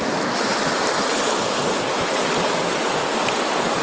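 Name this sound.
river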